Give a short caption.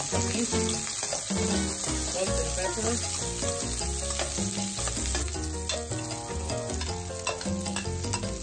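Sliced onions sizzling in hot oil in a wok, stirred and scraped with a metal spoon, with occasional sharp clicks of the spoon against the pan.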